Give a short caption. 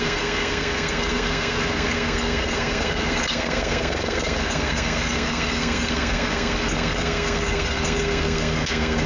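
Homemade electric rail vehicle rolling along steel rails: a steady rumble of its small wheels on the track under a faint electric-motor whine.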